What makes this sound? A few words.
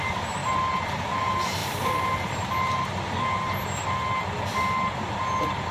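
reversing alarm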